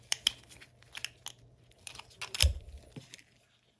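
Gloved hands handling a clear plastic coin capsule: scattered small clicks and crinkles, with one louder knock about two and a half seconds in, then it goes quiet.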